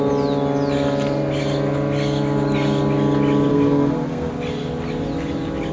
Cerro Carcel, Valparaíso - Ship horns in the harbor of Valparaiso
Horns from various boats at the same time (probably for some event, an important boat leaving or arriving) recorded from Cerro Carcel (in front of the Ex Carcel) in Valparaiso, Chile. Sounds from the city in background.
Recorded in December 2018 by a Binaural Microphone Smart Ambeo Headset (Sennheiser) on an iPhone.
Date: 181207 at 17h20
GPS: -33.045410 -71.627216
7 December 2018, 17:20